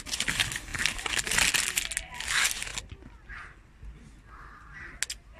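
An ice-cream bar's foil-lined plastic wrapper being crumpled in the hand, a dense loud crinkling for about three seconds. A sharp double click comes near the end.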